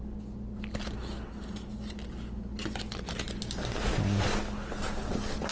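Nylon coach jacket rustling and crinkling as it is handled and turned over, with light clicks and taps of the hang tag at first; the rustling gets louder about halfway in.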